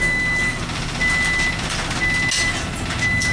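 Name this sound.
reversing alarm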